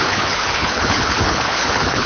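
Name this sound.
floodwater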